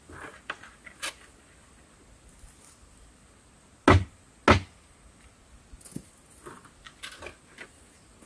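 Bamboo poles being handled: two sharp knocks about half a second apart, midway through, among faint clicks and rustles.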